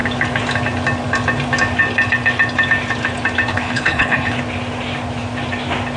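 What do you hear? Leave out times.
Homemade pop-pop boat with a tea-light-heated coiled aluminium tube boiler, running faintly.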